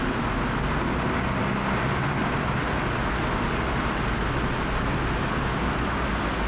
burg/wupper: parkplatz - the city, the country & me: parking lot
parking lot nearby the wupper river
the city, the country & me: november 27, 2013